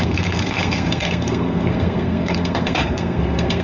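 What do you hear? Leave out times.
Clicks and light rattling from the mechanism of a Radson Quantum T-1000 turntable worked by hand at its control levers.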